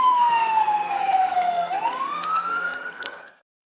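A siren wailing: its pitch falls slowly, then rises again, and it cuts off suddenly near the end.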